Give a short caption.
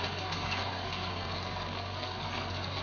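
Mahindra Yuvo diesel tractor engine running steadily under load, driving a 7-foot rotavator whose blades churn through hard, cloddy soil. The sound fades slowly as the tractor works away.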